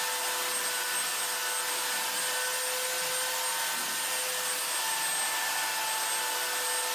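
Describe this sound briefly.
Handheld electric sander running steadily on a wooden plank floor: a motor whine over the rasp of the pad on the boards, its pitch wavering slightly.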